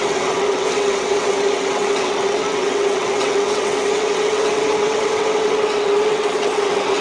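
A truck running steadily along a gravel road, heard from inside the cab: a steady whine over road and gravel noise, with a few light rattles.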